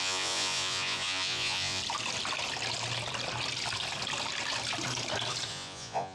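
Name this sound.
water tap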